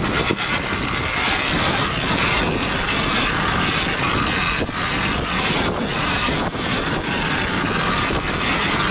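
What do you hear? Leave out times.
Sur-Ron Ultra Bee electric dirt bike ridden hard on a rough dirt trail: a steady rush of wind and rolling noise from tyres, chain and suspension, with the electric motor's faint whine and no engine exhaust note.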